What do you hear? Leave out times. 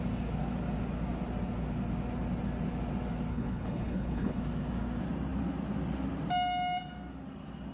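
Engines of an asphalt paver and the tipper truck feeding it, running steadily.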